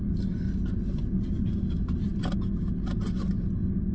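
Light rustling and scattered small clicks of food packaging and hands moving about inside a parked car, over a steady low hum.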